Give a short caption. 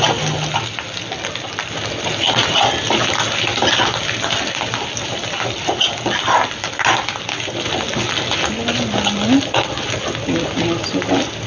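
Fish and sliced onions sizzling in hot oil in a steel kadai, with a steel spoon scraping and clinking against the pan as it is stirred.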